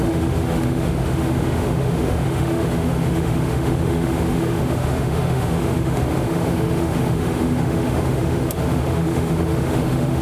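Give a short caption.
Cabin noise inside an ATR 72-500 turboprop taxiing after landing. Its Pratt & Whitney PW127-series engines and propellers give a steady drone with several steady low tones.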